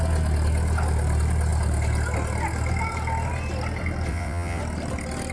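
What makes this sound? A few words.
tractor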